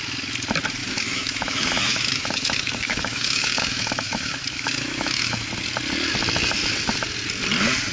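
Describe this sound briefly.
Yamaha TT-R125 dirt bike's air-cooled single-cylinder four-stroke engine running under way, revving up and down as the throttle opens and closes, with wind rushing over the microphone.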